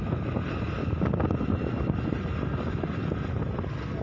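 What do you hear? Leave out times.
Wind buffeting the microphone on a moving motorcycle, with the bike's engine running underneath as a steady, rough rumble.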